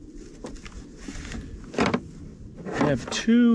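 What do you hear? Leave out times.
Gear being rummaged out of a hard plastic storage tote.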